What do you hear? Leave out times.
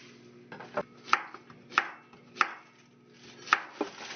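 Kitchen knife cutting onion and garlic on a wooden cutting board.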